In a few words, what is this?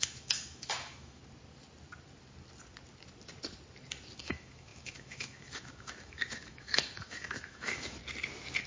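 slime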